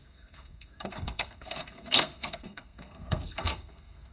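Handling noise: irregular clicks, knocks and rustling as the camera phone and plush puppets are moved about by hand, starting about a second in.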